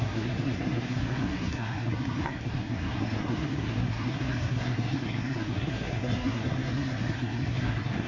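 Steady hum and rush of restaurant ventilation, unchanging throughout, with a few faint clicks of a utensil.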